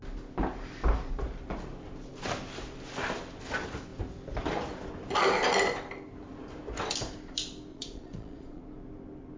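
Kitchen drawers being pulled open and pushed shut while their contents are rummaged through: a run of knocks, rattles and clatter, loudest about five and a half seconds in. A steady low hum runs underneath.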